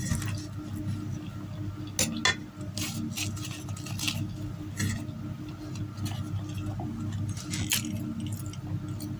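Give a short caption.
Close-up eating sounds.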